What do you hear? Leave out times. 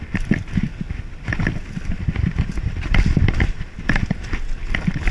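Mountain bike riding a dirt singletrack: tyres rolling over dirt and rocks, with the bike rattling and clicking sharply over bumps.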